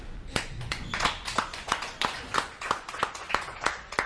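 Spectators clapping their hands in a steady, sparse rhythm of about three claps a second, starting about half a second in.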